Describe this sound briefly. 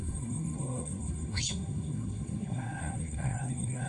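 Baby monkeys giving short rising-and-falling coo calls.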